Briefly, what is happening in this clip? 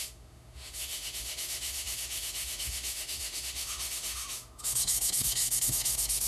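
Hand sanding of a glazed ceramic pot: fast back-and-forth strokes of sandpaper scratching over the glossy glaze to take it down to a matte surface like sea glass.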